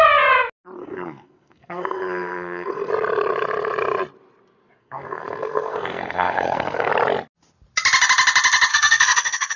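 An elephant's trumpet call, falling in pitch as it ends about half a second in. Then a camel's rough, grunting roars come in two stretches of a few seconds each. Near the end a dolphin's rapid pulsed chattering begins, with about ten pulses a second.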